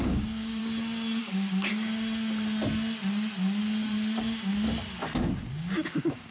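Acacia poles knocking as they are thrown up and dropped onto a truck's load of acacia wood: several sharp wooden knocks, the loudest near the start and about five seconds in. Under them runs a steady motor drone that sags briefly a few times and dies away near the end.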